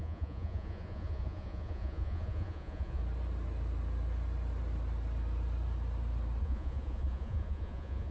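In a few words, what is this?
car engine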